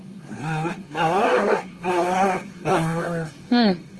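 A small long-haired dog growling and grumbling in four short bouts, then giving one short high yip near the end.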